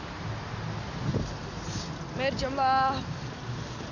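Steady low background noise of a city street at night, picked up on a phone microphone. About two and a half seconds in, a voice calls out one long held note.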